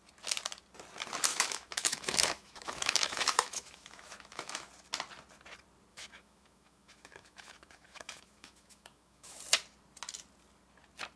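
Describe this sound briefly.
Plastic snack wrappers crinkling as the packets are handled and shuffled, in irregular bursts of rustling and crackling with short pauses between.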